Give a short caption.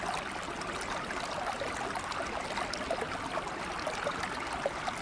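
Steady running water, like a stream trickling over stones, holding an even level throughout.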